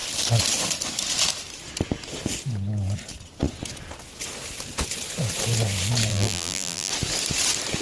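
Dry leaf litter, twigs and wicker baskets crackling and clicking as they are handled. A man's low voice is heard twice, briefly, about two and a half and five and a half seconds in.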